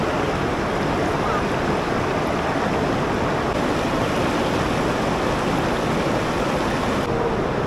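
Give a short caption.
Shallow rocky river rushing over boulders and stones: a steady sound of flowing water that shifts suddenly in level and tone a few times.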